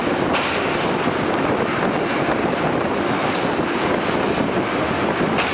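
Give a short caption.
Heavy open-die forging press at work on a red-hot steel ring.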